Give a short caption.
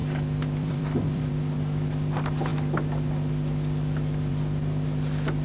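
Snooker balls clicking.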